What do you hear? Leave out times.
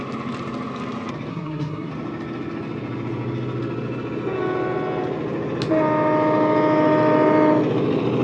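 Class 68 diesel locomotive sound file from a model's DCC sound decoder, played through its small speaker.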